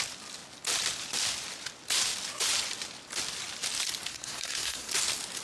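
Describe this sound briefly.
A blade cutting and stripping dry palm fronds.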